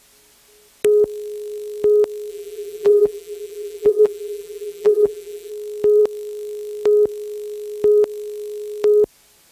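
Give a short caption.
Broadcast tape countdown tone.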